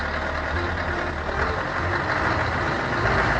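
A steady engine sound like a heavy vehicle idling: a low rumble under a dense, gritty noise, growing slightly louder toward the end.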